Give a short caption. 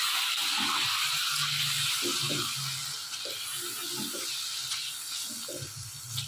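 Chicken pieces frying in hot oil in a wok, sizzling as yogurt is stirred in with a spatula.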